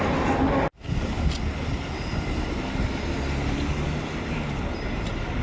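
Steady city street traffic noise, the running hum of passing vehicles. It cuts out abruptly about half a second in, then similar traffic noise carries on.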